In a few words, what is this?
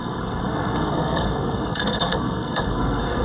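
handling clicks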